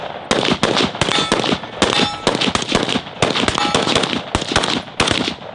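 Several firearms shooting at once in a rapid, uneven string of gunshots, about two to three a second and sometimes overlapping. A few shots are followed by a brief ringing tone.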